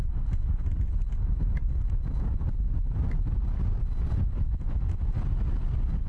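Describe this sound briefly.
Wind buffeting the camera microphone: a loud, steady low rumble with no distinct events.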